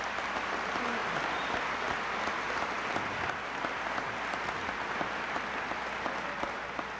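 Large audience applauding, easing off slightly near the end.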